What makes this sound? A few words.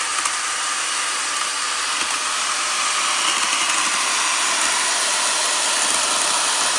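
chainsaw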